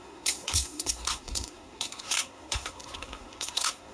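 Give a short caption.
Airsoft guns being handled: a busy run of sharp clicks and clacks, with a few dull thumps among them.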